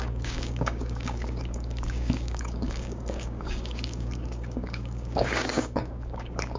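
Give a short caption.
A person chewing and biting pinakbet close to the microphone: a run of wet mouth clicks and smacks.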